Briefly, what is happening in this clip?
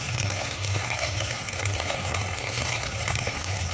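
Slices of common stinkhorn egg frying in hot fat in a steel frying pan.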